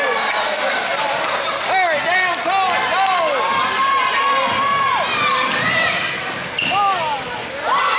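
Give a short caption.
Youth basketball game in a gym: the ball bouncing, sneakers squeaking on the hardwood and voices from the players and crowd.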